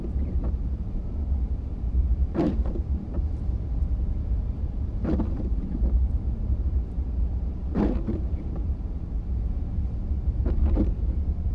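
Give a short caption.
Steady low rumble of a car's cabin and road noise on wet pavement.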